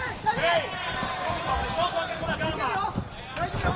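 Several dull thuds of kicks and punches landing on a kickboxer's body, about one a second, over shouting voices from the crowd and corners.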